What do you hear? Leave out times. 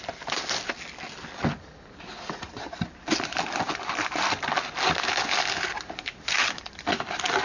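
Plastic wrapping on a sealed trading card box crinkling and tearing as the box is unwrapped and opened by hand.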